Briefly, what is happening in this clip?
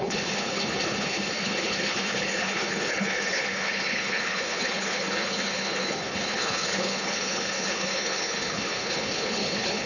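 Tilting bandsaw running and cutting a bevel through a wooden boat knee blank.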